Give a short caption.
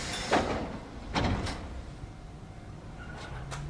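Electric commuter train doors sliding shut: a loud hiss of air.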